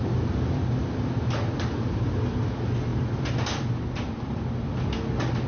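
A steady low hum over a background hiss, broken by a handful of short, scattered noises.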